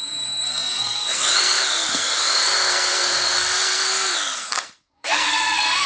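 Cordless drill boring pilot holes into a 2x4 brace: one run of about five seconds, its motor whine climbing as it speeds up, holding steady, then winding down, followed shortly by a second run near the end.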